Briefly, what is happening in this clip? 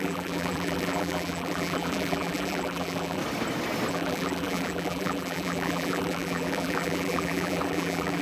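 Rapier weaving loom running at speed: a loud, steady, fast mechanical clatter that keeps an even rhythm throughout.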